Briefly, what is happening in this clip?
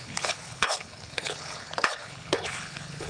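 Pork, bell peppers and onion sizzling in a wok.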